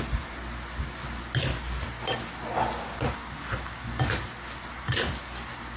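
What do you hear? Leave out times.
Metal spoon clinking and scraping against a ceramic bowl while stirring a wet mix of grated sweet corn, young coconut strips and brown sugar.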